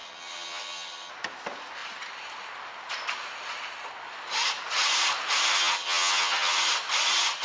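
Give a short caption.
Cordless drill with a 5 mm bit boring into an old broken bolt in a steel hub carrier, drilling the pilot hole for re-tapping an M6 thread for the ABS sensor.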